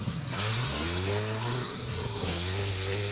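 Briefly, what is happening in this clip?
Lada Niva engine revving hard.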